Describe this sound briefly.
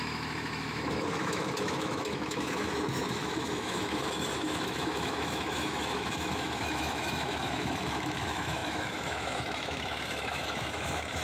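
Massey Ferguson 240 tractor's three-cylinder diesel engine running steadily under load while it drives a rotavator through dry, cloddy soil.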